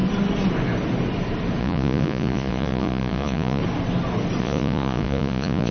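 A man talking, over steady low background noise.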